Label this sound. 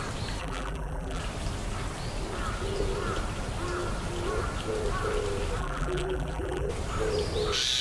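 bird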